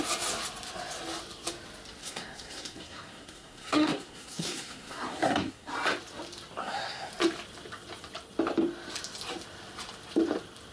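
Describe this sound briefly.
Gloved hands scrubbing the inside of a soldered sheet-metal water tender tank in a bowl of soapy water.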